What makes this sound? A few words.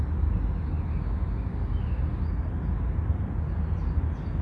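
room tone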